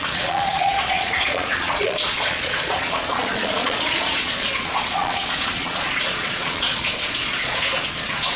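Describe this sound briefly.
Steady rushing of running water, with a few short, faint sounds over it now and then.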